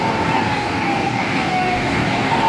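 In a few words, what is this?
crane siren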